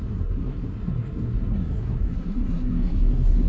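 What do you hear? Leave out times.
Inside a moving car's cabin: steady low engine and road rumble from the car driving along.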